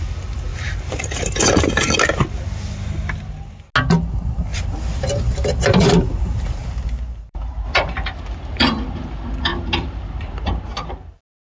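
Wooden and metal knocks and clanks as split firewood is laid in a smokehouse firebox and its rusty iron doors are swung shut and latched. The loudest clank comes about six seconds in.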